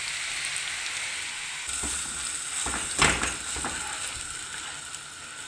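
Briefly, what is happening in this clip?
Sauce of swordfish, aubergine and cherry tomatoes sizzling in a frying pan.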